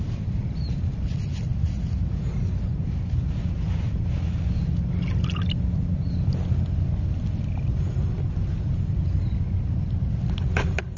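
A steady low rumble, with a few sharp clicks close together near the end.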